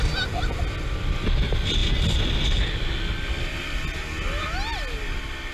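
Wind buffeting the camera's microphone and water rushing and hissing as a towed banana boat skims across the sea, with short high cries from the riders and one rising-then-falling whoop about four and a half seconds in.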